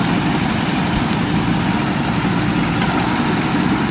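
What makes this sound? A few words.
backhoe loader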